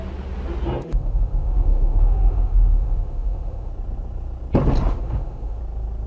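Steady low rumble of a car driving, with one sudden loud thump about four and a half seconds in that dies away quickly.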